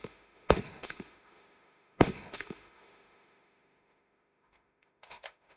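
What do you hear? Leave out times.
AR-15 rifle fired in slow, deliberate single shots.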